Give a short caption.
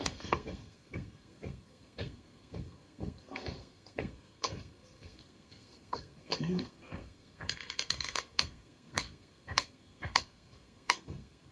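Hot glue gun trigger clicking as glue is fed onto a card model.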